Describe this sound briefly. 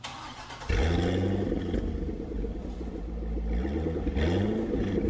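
Chevrolet C6 Corvette's LS2 V8 heard from behind through its quad exhaust.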